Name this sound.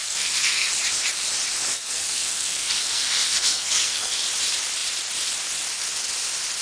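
air blower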